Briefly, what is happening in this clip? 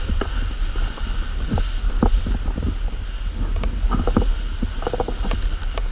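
Wind buffeting the microphone as a steady low rumble, over the hiss and scrape of skis or a snowboard sliding down a snowy run.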